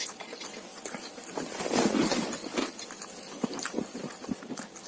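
A person chewing a mouthful of fried rice close to the microphone, with soft, irregular crunching and a few small clicks near the end.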